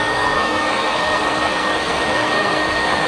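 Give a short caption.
Handheld Conair hair dryer running steadily with a thin high whine over its rushing air, blown onto a freshly spray-painted stencil canvas to dry the paint.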